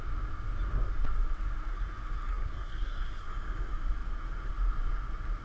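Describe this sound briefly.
Wind rushing over a GoPro's microphone while riding a bicycle, a steady low rumble mixed with the rolling noise of the bike, with a faint steady hum underneath.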